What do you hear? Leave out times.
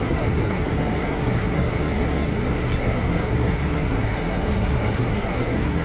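Cabin sound of a Scania N280UB compressed-natural-gas city bus under way.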